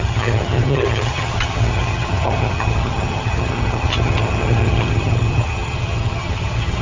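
A few sharp metallic clicks and taps from tools and metal parts being worked at a diesel truck engine's fuel filter and injection pump, over a steady low rumble.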